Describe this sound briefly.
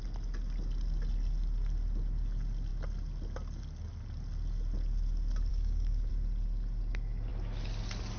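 Chicken pieces frying in oil in a metal wok, with occasional clicks and scrapes of a metal spatula against the pan, over a steady low rumble.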